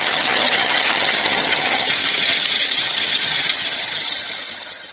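Food processor running at full speed, its blade chopping chunks of dried salted beef, with many small clatters of meat pieces against the plastic bowl. The sound fades over the last two seconds and stops near the end.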